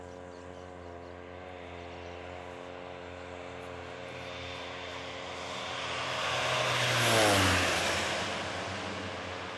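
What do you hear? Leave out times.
Air Tractor 502 agricultural turboprop making a low spraying pass.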